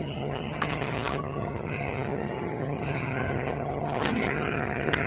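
Crows cawing repeatedly at a moderate distance, with a few sharp ticks in between.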